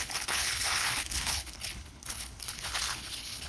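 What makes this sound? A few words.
plastic wrap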